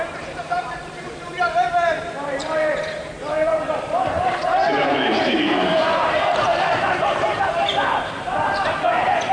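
Handball bouncing on a wooden court amid spectators' voices and shouts in the hall, the shouting getting louder about four and a half seconds in.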